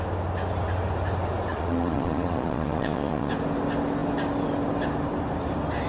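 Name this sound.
ambience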